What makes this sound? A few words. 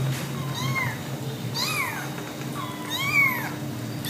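kitten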